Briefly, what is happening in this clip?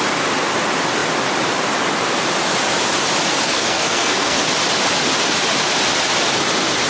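Steady rush of Laxapana Falls' water pouring over the rock edge and crashing below.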